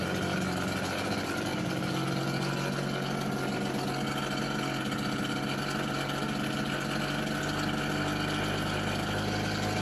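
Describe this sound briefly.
Engine of a radio-controlled aerobatic model airplane in flight, its pitch rising and falling repeatedly as it throttles through manoeuvres.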